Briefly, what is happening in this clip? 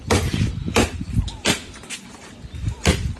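A knife chopping through roast pork on a table: about six sharp, separate chops, irregularly spaced.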